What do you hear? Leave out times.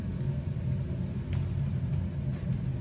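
Steady low machine hum, with a few faint clicks over it.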